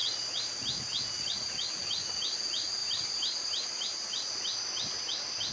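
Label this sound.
tailorbird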